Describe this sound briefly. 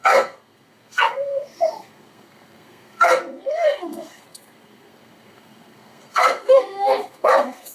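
A young boxer dog barking.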